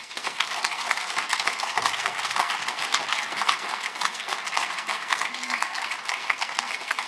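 Audience applauding: many hands clapping in a dense, steady patter that breaks out at once and keeps going.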